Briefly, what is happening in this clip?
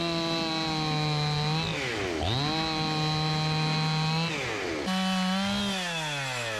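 60cc Husqvarna chainsaw ripping a log lengthwise along a lumber cutting guide.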